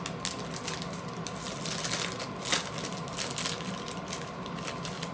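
Crinkly plastic wrapper of a cereal bar rustling and crackling in the hands as it is worked open, in a run of small crackles with a busier stretch and a sharp crackle about one and a half to two and a half seconds in.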